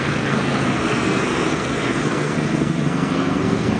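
Helicopter flying overhead, its rotor beating in a fast, steady flutter over a continuous engine drone.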